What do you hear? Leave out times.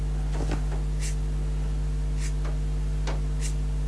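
Steady low electrical hum, with about a dozen faint, scattered clicks of a fingertip tapping and swiping a smartphone's glass touchscreen.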